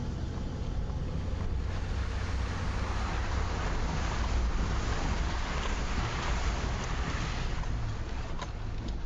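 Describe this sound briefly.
Ford Explorer's engine running with a steady low rumble while the truck drives through a deep muddy puddle.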